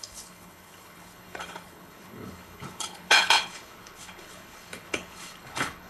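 Metal cutlery clinking and scraping on a plate: a series of separate clinks, the loudest pair about three seconds in.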